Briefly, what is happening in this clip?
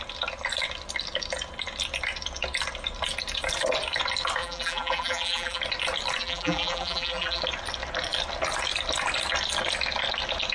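Catfish, wet from a water-based spice marinade, deep-frying in hot oil in a wok: dense crackling and spattering that grows a little louder.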